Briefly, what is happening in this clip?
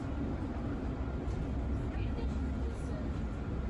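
Mercedes-Benz Citaro 2 city bus heard from inside while driving: a steady low engine rumble with road noise.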